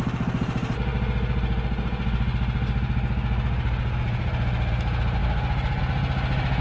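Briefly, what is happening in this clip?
Woodland Mills HM130max portable band sawmill running steadily, its engine holding speed while the band blade saws along a log. The sound shifts in balance a few times as the listening spot around the mill changes.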